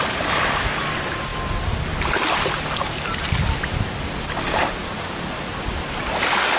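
Shallow seawater swishing and splashing in a few short washes over a steady hiss, the longest and loudest near the end.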